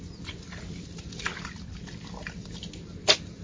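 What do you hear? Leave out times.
Wet mud and muddy water squelching and sloshing as a hole is dug out by hand, with many irregular sharp wet clicks and slaps.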